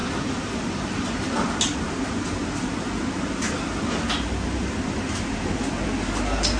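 Steady low rumble of background machinery, like a kitchen extractor hood running, with a few light clicks and a heavier low thumping near the end.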